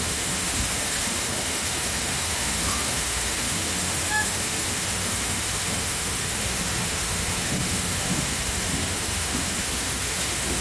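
A steady, even hiss like light rain, with a couple of faint, brief peeps about two and a half and three and a half seconds in.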